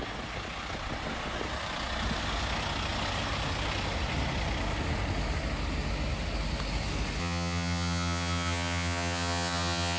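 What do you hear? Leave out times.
Network Rail's Windhoff multi-purpose vehicle DR 98977, a water-jetting railhead treatment train, passing close along the platform: a steady low diesel drone under wheel-on-rail noise.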